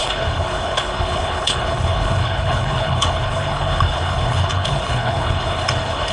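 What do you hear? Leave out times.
Scattered sharp clicks and ticks of a thin metal pick or blade catching and tapping against a small metal smartwatch case as it is pried apart.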